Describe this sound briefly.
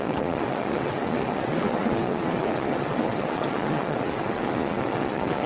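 Mountain stream rushing and splashing over rocks in small cascades: a steady, even water noise with no pauses.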